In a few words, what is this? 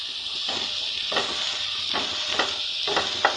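frying pan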